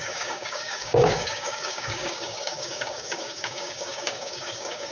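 A spoon and wooden spatula working in a frying pan of minced meat on a gas stove, with one sharp knock about a second in and a few light clicks after, over a faint steady hum.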